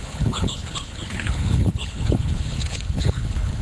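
Sideline sound of an outdoor football match: indistinct shouting voices of players or onlookers over a low, uneven rumble.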